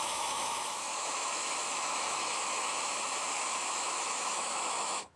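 Handheld gas torch running full on, a loud steady hiss as its flame heats a muzzle brake red hot; the sound cuts off suddenly near the end.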